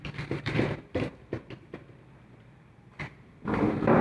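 A cloth duster rubbing across a whiteboard in a quick series of short, faint strokes, then a louder rustling noise near the end.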